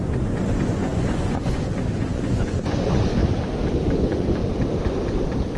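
Strong wind buffeting the microphone, a steady low rumble over the sound of surf breaking on the beach.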